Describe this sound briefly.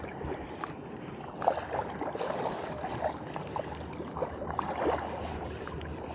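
River water sloshing and gurgling close to the microphone, held just above the surface, with scattered splashes and sharp knocks.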